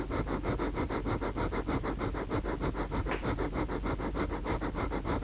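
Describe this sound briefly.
Kundalini yoga Breath of Fire.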